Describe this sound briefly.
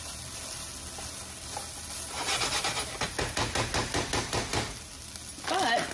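Cauliflower rice sizzling in a frying pan while being stirred with a wooden spoon.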